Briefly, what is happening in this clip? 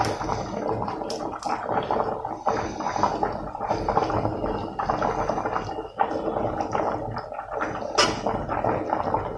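Pot of rice boiling in its cooking water, a steady bubbling, with a few sharp clinks of a metal skimmer ladle against the pots as the parboiled rice, about 70% cooked, is lifted out and drained.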